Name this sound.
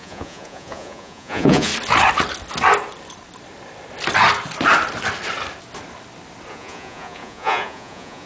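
dog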